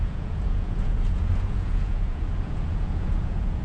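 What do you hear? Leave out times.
Isuzu Erga city bus under way, heard from inside the driver's cab: steady low diesel engine and drivetrain rumble with the hiss of tyres on a rain-soaked road.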